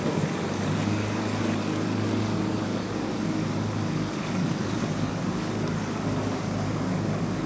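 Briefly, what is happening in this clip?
Boat motor running at a steady speed with an even, unchanging drone, over the rush of water churned up around the hull and the towed floats.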